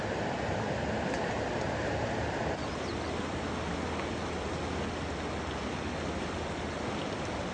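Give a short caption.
River water rushing steadily.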